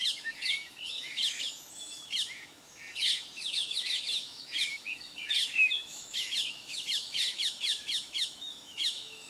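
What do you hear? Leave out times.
Small songbirds chirping and twittering.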